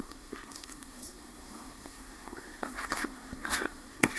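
A person chewing a mouthful of fried egg, with soft mouth sounds and short crunchy clicks, growing louder past the middle and ending with a sharp click a little after four seconds in.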